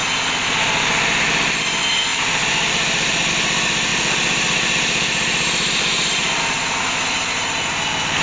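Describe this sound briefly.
Sawmill bandsaw running steadily while ripping teak offcut slabs into boards: the blade cutting through the wood over the machine's constant hum.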